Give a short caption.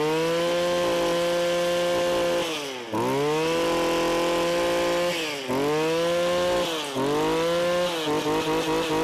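Shindaiwa SSR2601 brush cutter's 26cc engine revved over and over with the throttle trigger. It gives a few quick blips.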